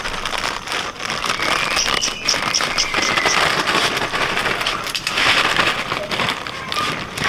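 Plastic biscuit packet crinkling and rustling as it is handled, with small crackles and clicks throughout.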